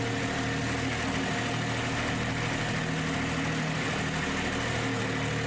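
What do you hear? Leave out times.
Engine of the miniature ride-on locomotive DVR D2 1300 running steadily as it travels along the track.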